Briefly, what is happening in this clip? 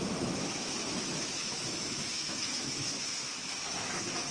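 Torrential rain falling steadily on the yard, a loud continuous hiss.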